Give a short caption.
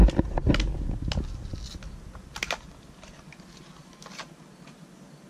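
Handling noise.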